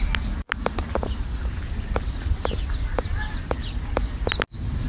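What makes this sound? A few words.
bird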